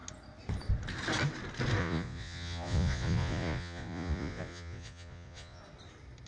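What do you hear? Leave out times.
Axial SCX10 radio-controlled rock crawler working its way over leather sofa cushions.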